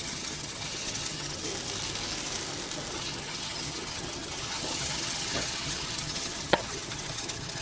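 Uttapam batter sizzling steadily on a hot oiled iron tawa as a ladle spreads it out. A single sharp click about six seconds in.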